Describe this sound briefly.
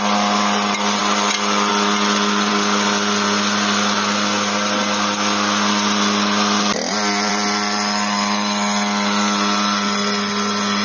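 Small brushcutter engine running steadily at a constant speed, driving a homemade child's snowmobile.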